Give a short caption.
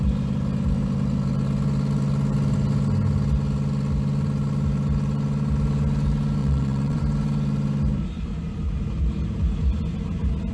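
Engine of a 1500-horsepower Chevy S10 street truck running at a steady cruise, heard from inside the cab.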